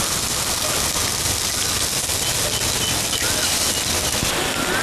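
Oiled whole chickens sizzling in a stainless-steel grill basket over hot charcoal: a steady soft hiss with a few faint crackling ticks as oil drips onto the coals.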